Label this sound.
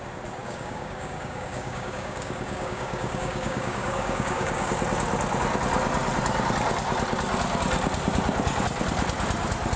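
engine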